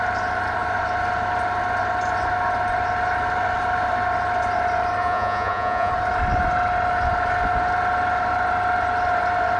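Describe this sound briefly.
Sheet-piling rig machinery running steadily: an engine drone with a constant high-pitched whine over a low hum.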